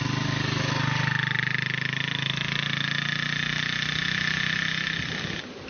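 Small motorbike engine running steadily as the bike rides off. It cuts off suddenly near the end, where the hiss of surf takes over.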